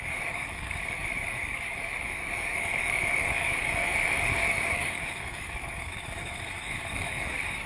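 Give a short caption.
Subaru car driving at speed heard from a camera mounted on the outside of the body: a steady rush of wind over the microphone with engine and tyre rumble beneath.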